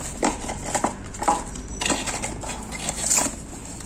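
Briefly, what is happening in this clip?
Cardboard box and bubble-wrap packaging being handled: scattered light clicks, taps and rustles as small accessories are taken out of the box.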